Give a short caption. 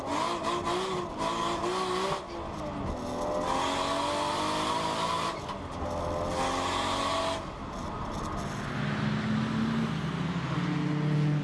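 Nissan Skyline GT-R R32 N1's single-turbo RB26DETT straight-six heard from inside the cabin, driven hard on track. Its pitch repeatedly climbs and drops with full throttle, gear changes and lifts, and the tyres squeal as the car slides.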